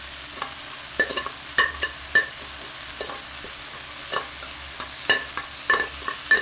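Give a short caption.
Kimchi and rice sizzling in a frying pan over high heat. A wooden spatula scrapes and knocks irregularly as cooked rice is scraped out of a rice-cooker pot into the pan and stirred.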